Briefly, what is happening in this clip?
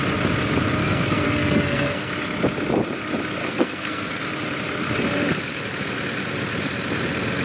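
Vintage International McCormick tractor engine running steadily while pulling a plough.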